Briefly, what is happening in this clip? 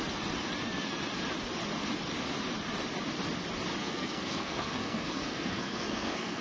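Heavy gush of water pouring from a large pump discharge pipe and splashing into a brick tank: a loud, steady rush. The pump's motor runs underneath it.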